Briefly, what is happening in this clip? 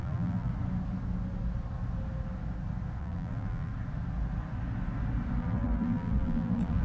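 Steady low background rumble with a faint hum, holding even throughout.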